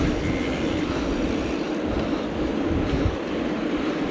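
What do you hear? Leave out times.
Mountain bike rolling on asphalt in a pack of riders: a steady rolling rumble with a loose rattle.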